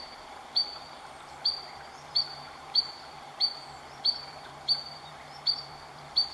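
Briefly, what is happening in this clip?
Spotted sandpiper giving alarm calls for an intruder near its fledglings.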